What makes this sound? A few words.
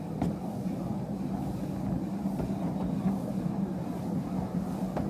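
miniature train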